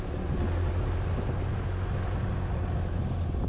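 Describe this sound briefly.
Four-wheel drive's engine running as it drives slowly along a gravel track. The engine note shifts a few times, and wind rumbles on the microphone.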